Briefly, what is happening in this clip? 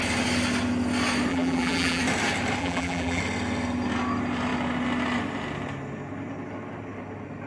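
Wood lathe running with a turning tool cutting the spinning wood: a steady motor hum under the hiss of the cut.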